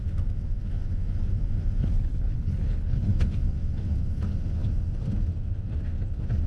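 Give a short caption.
Steady low rumble of road and engine noise inside a moving coach bus, with a few faint clicks or rattles over it.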